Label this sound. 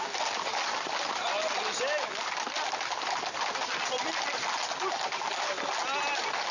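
horse hooves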